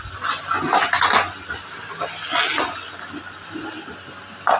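Clear plastic takeaway food containers being handled and moved on a table. There is a cluster of clattering plastic clicks about a second in, softer rattles a little later, and one sharp click near the end.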